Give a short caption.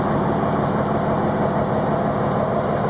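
Diesel rail vehicle engine running steadily, heard from inside the driver's cab.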